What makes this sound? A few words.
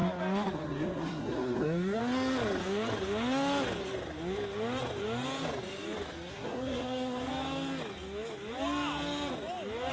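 snowmobile engine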